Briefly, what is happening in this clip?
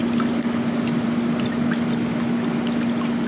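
A Doberman dipping his muzzle into a bucket of water, splashing and dribbling as he tries to bite floating water balloons, with many small scattered ticks of water. A steady hum runs underneath throughout.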